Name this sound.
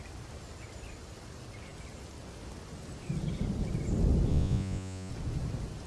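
rain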